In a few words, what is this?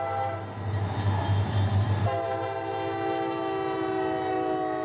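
train horn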